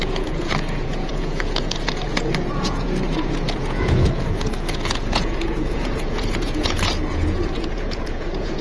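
Pet hamster making small, irregular clicks and rustles, scattered unevenly with no steady rhythm, over a faint steady low hum.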